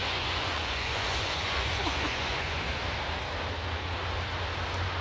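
Steady outdoor background noise with a constant low rumble underneath and no distinct events.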